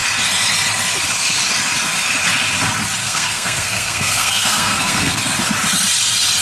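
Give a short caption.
Caledonian Railway 0-4-4T steam tank engine No. 419 working a passenger train.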